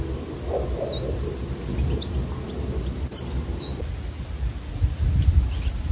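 European goldfinches giving brief high chirping calls, a few scattered notes with the loudest a quick cluster about three seconds in and another shortly before the end, over a faint low rumble.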